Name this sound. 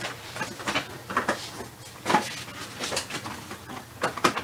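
handling noise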